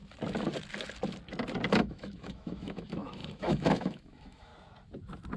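Irregular knocks and splashes, loudest about one and a half and three and a half seconds in, over a steady low rumble of wind on the microphone, as a hooked small snapper is landed beside a kayak.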